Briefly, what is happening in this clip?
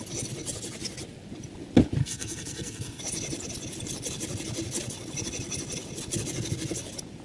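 Clicks and knocks of metal parts being handled while a knife is clamped into a Hapstone R2 guided sharpener and a stone holder is fitted onto its guide rod.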